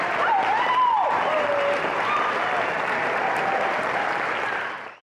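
Audience applauding, with a few voices calling out over the clapping; it cuts off suddenly about four and a half seconds in.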